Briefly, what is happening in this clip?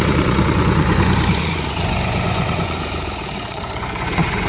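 Tractor engine running steadily under load while driving a front-mounted wheat reaper through standing wheat.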